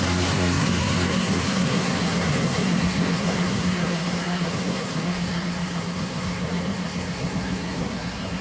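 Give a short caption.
GWR Networker Turbo diesel multiple unit pulling away, its steady engine drone and wheel-on-rail hiss fading as it recedes.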